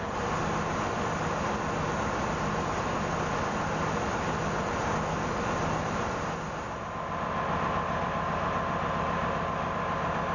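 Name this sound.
engine room machinery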